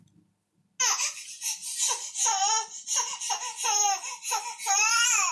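A baby's voice fussing in a string of short, wavering whimpers and cries, breaking into steady crying right at the end.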